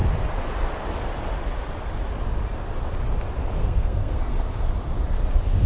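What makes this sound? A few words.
wind and surf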